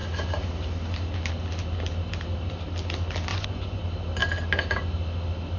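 Light clicks and clatter of crockery being handled at a kitchen sink, with a few ringing clinks of dishes about four seconds in, over a steady low hum.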